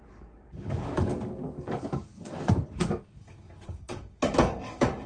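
Clanks and knocks of a full-size metal baking sheet against the open door and rack of an Atwood RV oven as it is tried and fails to fit. There are several separate knocks, with a quick cluster of louder ones near the end.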